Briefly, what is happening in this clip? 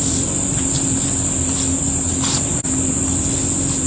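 Insects trilling steadily on one high pitch, over a low steady hum.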